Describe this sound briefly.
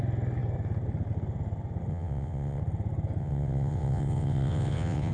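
Small motorcycle engine running at a steady speed, a constant low drone.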